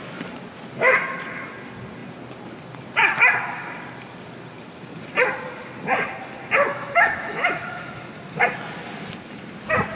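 Puppies barking: about a dozen short, sharp barks scattered through the stretch, some in quick pairs, with quiet gaps of a second or two between them.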